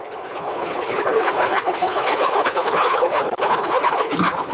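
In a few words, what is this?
chicken flock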